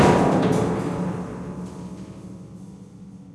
Piano Destruction - Crash
A partially destroyed piano pushed over and crashing to the ground. The recording is a little clipped/overloaded at the start but this is not terribly audible so the sound should still be useful. Recorded in 2001.
splintering, snap, keyboard, crash, smash, destruction, crack